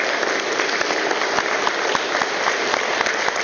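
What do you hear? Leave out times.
Audience applauding.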